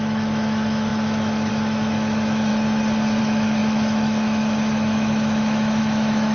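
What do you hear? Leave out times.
WS-L1530A CNC wood lathe turning a wooden spindle blank while its motorised cutting head shapes the wood. It is a loud, steady machine hum with higher ringing tones over a dense hiss of cutting.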